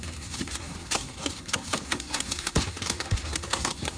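Irregular clicks, knocks and crackles from a lobster hoop net being handled, with its catch of spiny lobsters clattering against the mesh and rim; the sharpest knock comes just under three seconds in. A boat engine idles underneath as a steady low hum.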